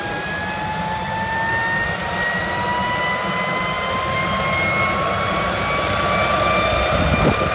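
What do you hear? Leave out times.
Air ambulance helicopter running on the ground.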